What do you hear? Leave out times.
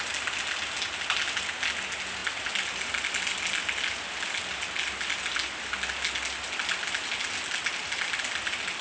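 Heavy rain falling steadily on corrugated metal roofs: a dense patter of drops.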